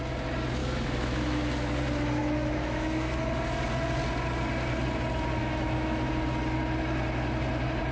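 Compact track loader running an Erskine rotary cutter through brush: the loader's engine and the hydraulically driven cutter make a steady drone that wavers a little in pitch. The cutter's OMNI gearbox has been rebuilt with new output bearings and is working well.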